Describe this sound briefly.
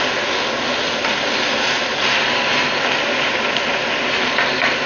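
Minced meat and mushrooms sizzling steadily in a frying pan.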